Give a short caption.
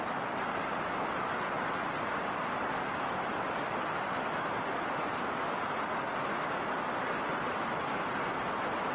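Creek in full flood during a major rainstorm.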